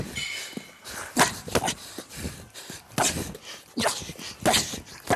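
Sharp, forceful exhalations and grunts from a man straining against a resistance band, a dozen or so short bursts in quick succession, often in pairs.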